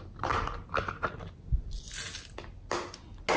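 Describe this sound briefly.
Small plastic slime containers being handled and opened, with crinkling and tearing of plastic and scattered clicks.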